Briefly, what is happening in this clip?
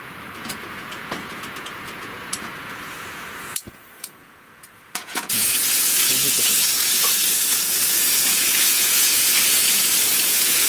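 Whole squid frying in butter in a steel frying pan over a camp gas stove.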